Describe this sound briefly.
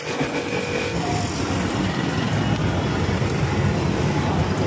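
A 2 hp high-pressure washer's spray gun blasting a hissing water jet onto a scooter, with the pump running.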